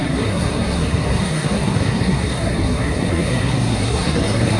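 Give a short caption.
Double-stack intermodal container well cars rolling past close by: a loud, steady rumble of steel wheels on rail.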